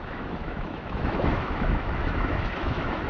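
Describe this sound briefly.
Strong wind buffeting the microphone and waves and spray rushing along the hull of a Hobie Tandem Island sailing kayak under way in rough, choppy sea.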